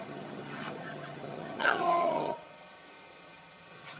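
A baby's voice: one short, high vocal sound about two seconds in that slides down in pitch. It plays over a steady electrical hum that drops away about half a second later, heard as video playback through a hall's sound system.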